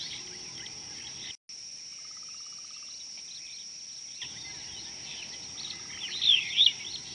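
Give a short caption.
Many small birds chirping and twittering in a dense, continuous chorus of short high calls, over a steady high insect-like drone. The sound drops out briefly a few times.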